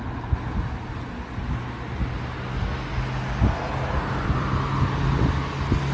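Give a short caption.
Road traffic: cars pass close by one after another, each swelling and fading.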